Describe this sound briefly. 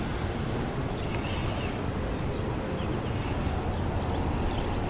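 Wind rumbling and buffeting on an action camera's microphone, with faint short high chirps now and then and light handling noise as a spinning reel is worked.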